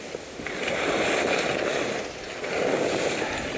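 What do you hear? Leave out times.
Snow hissing and scraping under a rider sliding down a steep, chopped-up ski run.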